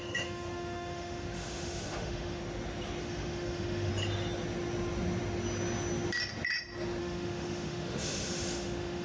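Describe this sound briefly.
Steel crank-arm tubes and vise parts clinking and knocking against the mill's steel fixtures as the tubes are handled in and out of the vises. There are a few sharp metal clanks.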